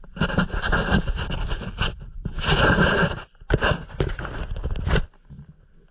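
Close scraping and rubbing handling noise on the microphone in three rough stretches, as the camera and fishing rod are moved about on the kayak; it stops sharply about five seconds in.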